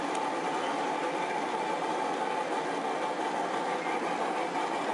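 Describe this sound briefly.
G scale model trains running on the track: a steady running noise of wheels and motors.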